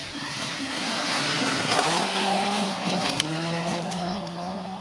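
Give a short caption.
Rally cars passing on a gravel stage, engines under hard throttle with tyre and gravel noise, in two loud passes that build and fade.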